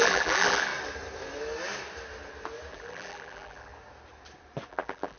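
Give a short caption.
2001 Arctic Cat ZR 800 snowmobile's two-stroke engine revving as it rides past, its pitch wavering up and down.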